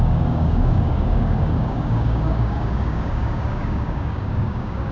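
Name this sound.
traffic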